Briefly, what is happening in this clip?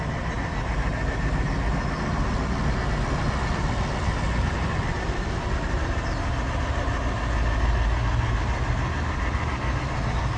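G scale model train running on outdoor garden track, a steady low rumble.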